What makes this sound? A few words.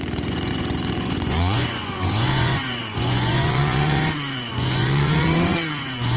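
brush cutter engine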